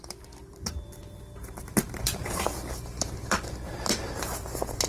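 Snap buttons on a projection screen's fabric clicking into its frame: several sharp clicks from about two seconds in, with handling noise as the screen is pulled taut.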